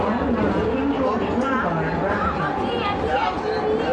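People talking inside a moving train car, over the low, steady rumble of the train running.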